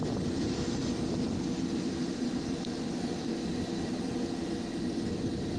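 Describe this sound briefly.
Jet engine running steadily on an airfield flight line: a dense, even drone with a faint high whine over it. Light clicks and knocks come and go.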